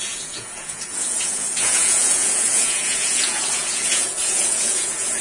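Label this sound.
shower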